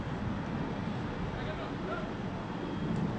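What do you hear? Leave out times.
Open-air soccer pitch ambience: a steady low rumble, with faint, distant shouts of players calling to each other now and then.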